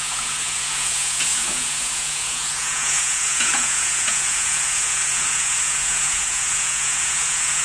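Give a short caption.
Bitter melon and salted anchovies stir-frying in an aluminium wok: a steady sizzle, with a metal spatula scraping and clicking against the pan now and then.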